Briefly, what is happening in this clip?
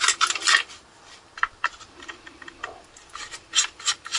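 A screwdriver clicking and scraping against a plastic electrical fitting being taken apart by hand. The small clicks come in irregular bursts.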